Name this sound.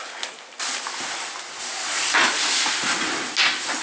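knocks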